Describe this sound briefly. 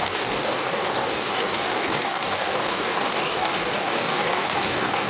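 Small shallow stream trickling and burbling steadily.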